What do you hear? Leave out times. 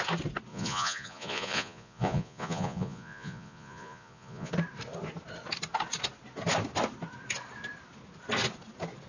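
Clicks and knocks of a plastic tube and a small plastic air pump being handled.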